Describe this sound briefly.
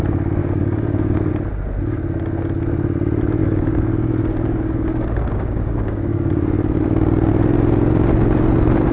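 Honda NC700's parallel-twin engine running at a steady low pace.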